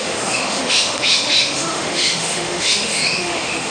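Birds calling with short calls repeated several times over a steady background rush.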